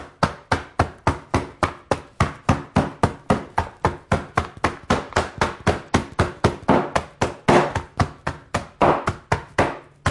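Meat mallet pounding cucumbers sealed in a silicone reusable bag on a cutting board, crushing them to release their juices. It makes a steady run of thuds, about three to four a second, with a couple of harder blows past the middle.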